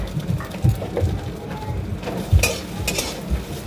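A steel ladle stirring and scraping in a cooking pan over the sizzle of food frying, with a sharp metal clatter a little past halfway.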